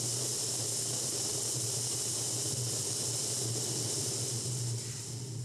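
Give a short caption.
Wind and tyre noise from a van driving along a snowy highway, picked up by a camera mounted on the outside of the vehicle: a steady rush with a low drone beneath.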